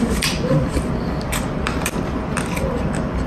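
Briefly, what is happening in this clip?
Close-miked eating: biting and chewing, with many sharp, crisp clicks and crunches scattered throughout.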